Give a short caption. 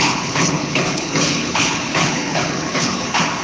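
Wavy-chip pellet cutting machine running.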